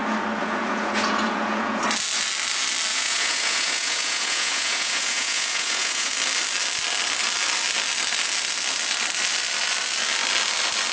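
Hobart wire-feed welder's arc striking about two seconds in, then running as a continuous steady hiss while a bead is laid on steel angle.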